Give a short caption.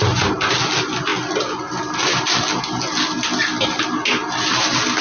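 A plastic courier pouch is handled and cut open with scissors.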